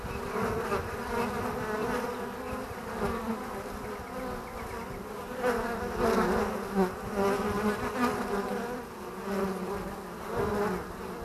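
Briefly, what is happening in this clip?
Honeybees coming and going at the hive entrance: a steady, wavering buzz of many wings.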